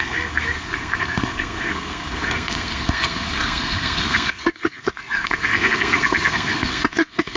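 Mallards quacking: a faint chatter of calls at first, then, a little past halfway, loud sharp quacks in quick runs of four or five.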